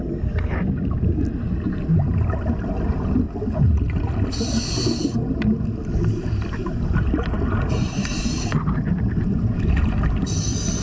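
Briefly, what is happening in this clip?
Underwater sound picked up by a diver's camera: a steady low rumble of water moving against the housing.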